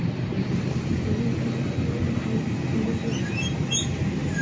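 Steady low rumble of an Airbus A320 cabin at rest, its air and ventilation running, as passengers shuffle up the aisle. A few short high clicks and chirps come about three to four seconds in.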